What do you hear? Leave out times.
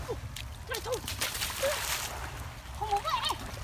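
Bare feet sloshing and splashing through shallow muddy water, with wind rumbling on the microphone.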